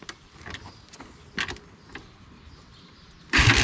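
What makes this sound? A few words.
motorcycle engine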